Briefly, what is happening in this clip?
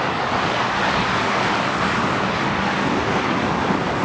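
Freeway traffic noise from many cars passing on a multi-lane highway, their tyres and engines blending into one steady, continuous rush.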